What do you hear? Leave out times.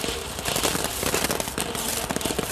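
Small WECO Flitze Feuerstein ground firework spraying sparks with dense, rapid crackling pops.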